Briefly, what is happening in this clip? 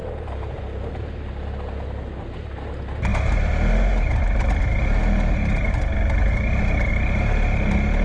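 BMW F800GS parallel-twin motorcycle engine running as the bike rides over a rough, rocky track, heard from a camera mounted on the bike.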